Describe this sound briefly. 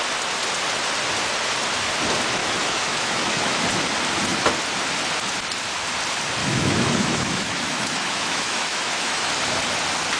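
Heavy rain pouring down steadily on trees and a wooden deck.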